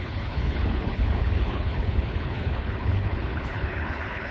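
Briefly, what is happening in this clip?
Wind buffeting the microphone: a steady low rumble that gusts unevenly, with a hiss over it.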